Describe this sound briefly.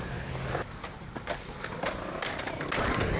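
Skateboards on a concrete bowl.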